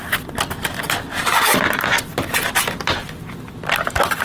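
Plastic blister pack handled, crinkling and crackling, with a louder rustle about one and a half seconds in and a sharp click near three seconds.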